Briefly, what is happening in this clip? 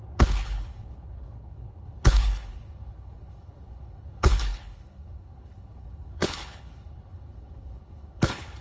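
Webley & Scott MK VI .455 replica CO2 pellet revolver firing .177 pellets.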